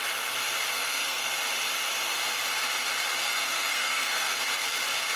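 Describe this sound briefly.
Propane hand torch burning with a steady hiss, its flame on the tip of a steel screwdriver to bring it up to hardening heat.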